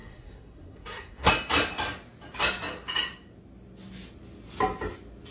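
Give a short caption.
Dishes and metal utensils clattering and clinking.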